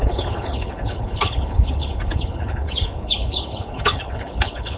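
Small birds chirping over and over, with a few sharp clicks and knocks from metal frame tubes being fitted into plastic corner connectors, over a low wind rumble on the microphone.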